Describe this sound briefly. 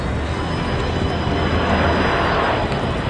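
Qantas Airbus A380-800 with its four Rolls-Royce Trent 900 engines flying low on approach with gear down.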